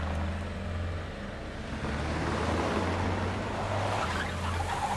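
Taxi driving along, heard from inside the cab: a steady low engine hum with road noise that swells a little in the middle. A held higher tone comes in near the end.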